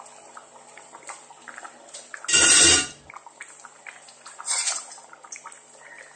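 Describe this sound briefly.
Stainless steel cookware clattering and clinking, with several sharp metal knocks.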